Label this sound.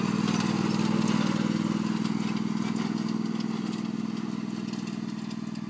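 lawn mower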